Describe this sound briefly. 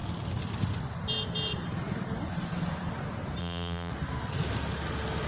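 Road traffic on the overbridge, vehicle engines running steadily, with three short high double beeps of a horn.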